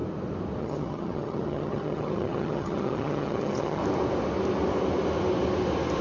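Budapest M3 metro train approaching through the tunnel into the station, a steady rumble growing gradually louder as it nears, with a faint steady tone joining about three and a half seconds in.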